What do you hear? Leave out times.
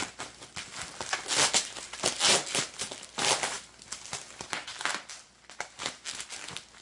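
Bubble wrap crinkling and foam packing peanuts rustling as wrapped parts are lifted out of a cardboard box.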